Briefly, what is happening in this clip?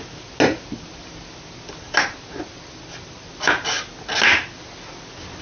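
Wooden parts knocking and clacking as a homemade scroll saw's wooden arms are handled, fitted onto the wooden upright and set down on a wooden workbench: a series of separate sharp knocks with pauses between.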